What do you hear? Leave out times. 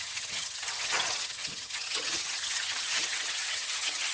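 Diced raw potatoes, chopped white onion and garlic-ginger paste sizzling steadily in hot sunflower oil in a non-stick frying pan, stirred with a wooden spatula.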